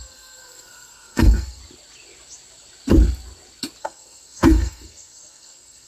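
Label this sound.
mortar and pestle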